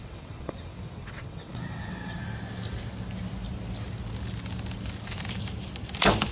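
A 40-pound Monarq Korean traditional bow is drawn and shot, the string releasing with a single sharp snap about five and a half seconds in. Irregular low rumbles follow to the end, and a faint steady high whine runs underneath from about one and a half seconds in.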